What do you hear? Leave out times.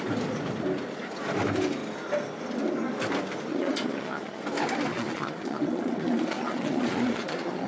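Several domestic pigeons cooing in a loft, their low calls overlapping and repeating throughout.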